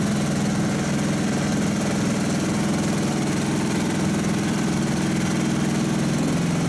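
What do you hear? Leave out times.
Engine of a karakat all-terrain vehicle running steadily as the machine drives along.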